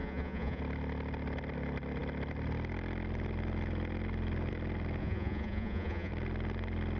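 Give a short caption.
Small aircraft engine and propeller running steadily under wind rush, heard from a camera mounted on the aircraft.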